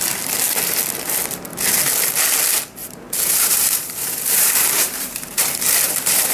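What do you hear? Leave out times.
Tissue paper rustling and crinkling as it is handled and pulled out of a cardboard shoe box, irregular throughout.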